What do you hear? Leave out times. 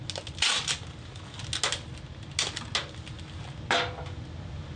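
Foil-faced insulated flexible duct crinkling and crackling as it is handled and pressed onto the bathroom fan's duct collar, in a series of sharp irregular rustles over a steady low hum.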